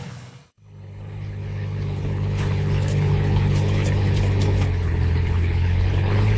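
Off-road 4x4 engine running steadily under load as the vehicle drives a rough trail. The sound drops out briefly just under half a second in, then the engine fades back in and holds a steady drone.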